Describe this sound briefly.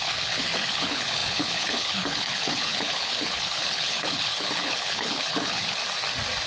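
Chopped onion, garlic and tomato sizzling steadily in hot oil in a nonstick wok, stirred with a plastic spoon that scrapes and taps now and then against the pan. The tomatoes are being sautéed down until they release their juice.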